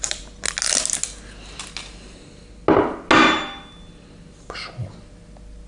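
Sharp taps and clinks of a knife and hands working at a stuck drink-bottle cap to get it open. The two loudest knocks come about three seconds in, the second ringing briefly.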